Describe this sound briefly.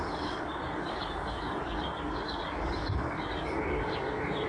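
Small birds chirping in quick repeated notes, with a few higher whistled calls, over a faint steady background hum.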